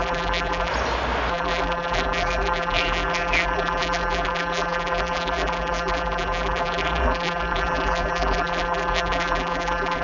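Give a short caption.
Steady outdoor traffic ambience of vehicles idling at a closed level crossing: a constant low rumble and hiss, with short, high chirps scattered throughout.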